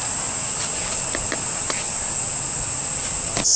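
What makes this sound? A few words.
insects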